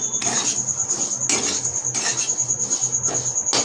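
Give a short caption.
Metal spatula scraping and knocking against a metal kadai while semolina, peanuts and onion are dry-roasted without oil.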